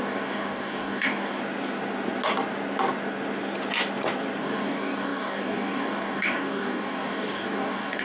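Plastic Lego pieces clicking and tapping as they are handled and fitted: about seven separate sharp clicks, irregularly spaced, over a steady low hum.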